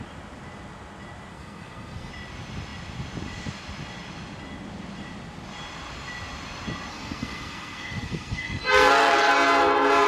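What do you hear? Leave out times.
Freight locomotive's air horn sounding its grade-crossing warning.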